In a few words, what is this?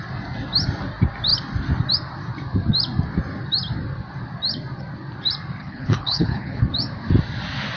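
bird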